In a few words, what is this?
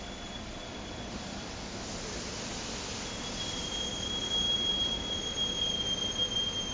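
train wheels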